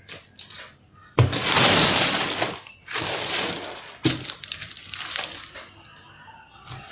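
Cloth rustling as it is handled and smoothed out, in three bursts of rustle starting about one and a half seconds in, with a few faint clicks before them.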